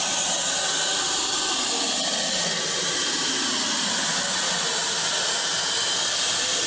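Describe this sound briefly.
Suction pump of a lollipop vending machine's suction-cup grabber running with a loud, steady hiss-like whoosh while it holds a lollipop, lifts it and carries it to the chute.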